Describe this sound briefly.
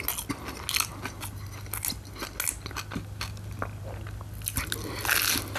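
Close-up crunching and chewing of toasted bread topped with cheese and a radish slice: crisp crunches scattered throughout.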